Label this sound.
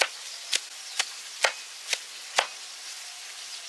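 chopping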